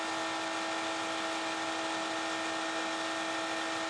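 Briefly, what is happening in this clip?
G-well Ventus Aqua Pro cordless wet vacuum cleaner running with a steady motor whine made of several fixed tones, its brush roller spinning on the wet floor.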